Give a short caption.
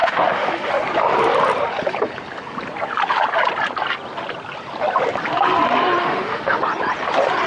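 Water lapping and splashing at the side of an aluminum fishing boat as a lure is swept through the surface in a figure eight, with irregular small clicks and knocks.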